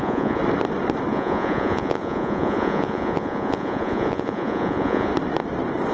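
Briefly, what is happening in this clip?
Fireworks going off in quick succession.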